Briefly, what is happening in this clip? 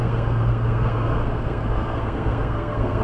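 Car interior at highway speed, about 105 km/h: steady road and tyre rush with a low engine drone.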